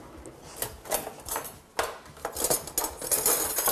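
Metal cutlery clinking and rattling in a kitchen drawer as a knife is picked out. The clicks are scattered at first and then come thick and fast in the second half.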